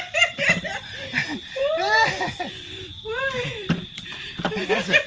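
Voices talking and laughing.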